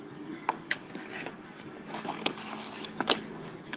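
Roller hockey stick and shot on an asphalt driveway: a few sharp clacks, the loudest a little over three seconds in.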